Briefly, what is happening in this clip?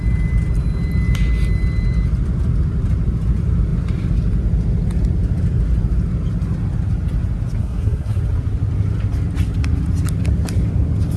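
Steady low rumble aboard a container ship under way.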